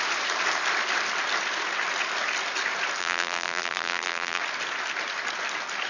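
Audience applauding: many hands clapping steadily, easing off slightly toward the end.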